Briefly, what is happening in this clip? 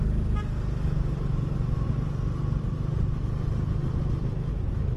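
Motorcycle running steadily as it is ridden, a continuous low rumble.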